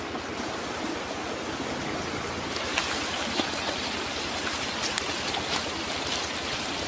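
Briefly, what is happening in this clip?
Steady rush of flowing stream water, with a few scattered soft clicks.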